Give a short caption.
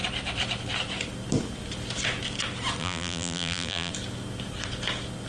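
Paper wrapper being handled, pressed and folded by hand: soft rustles with a scatter of light clicks and taps, over a faint steady hum.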